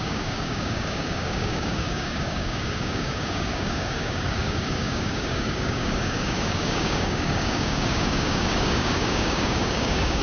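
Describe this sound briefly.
Rushing water of waterfalls and cascades, a steady even rushing noise.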